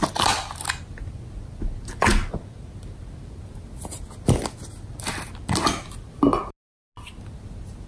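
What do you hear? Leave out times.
Glossy gold slime being squeezed and folded by hand, giving sticky clicks and pops.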